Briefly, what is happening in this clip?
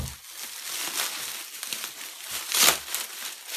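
Bubble wrap and plastic bag packaging crinkling and rustling as it is pulled apart and away by hand.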